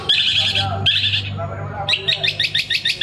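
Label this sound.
shrike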